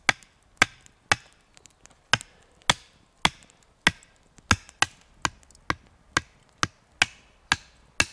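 Back of a hatchet hammering green wooden stakes into soft forest ground: sharp wooden knocks about two a second, with a brief pause about half a second in.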